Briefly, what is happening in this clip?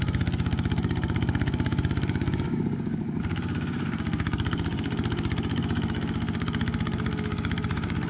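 Two-wheel walking tractor's single-cylinder diesel engine pulling a loaded rice trailer through mud, running steadily under load.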